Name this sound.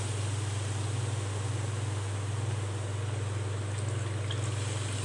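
pouring milk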